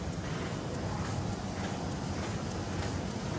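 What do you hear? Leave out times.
Automatic flatbed die-cutting machine for card and corrugated board running.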